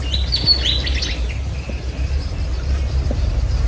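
Small birds chirping: a quick run of short, high calls, mostly in the first second and a half, over a faint, steady low rumble.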